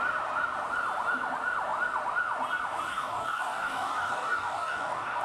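Emergency-vehicle siren in a fast yelp, its pitch sweeping up and down about three times a second, loud and steady.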